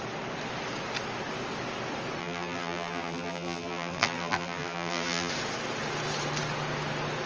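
Steady background hum, broken a little past the middle by two sharp, ringing metallic clinks about a third of a second apart: a steel spatula knocked against the edge of a stainless cream tray. Faint light crackles follow.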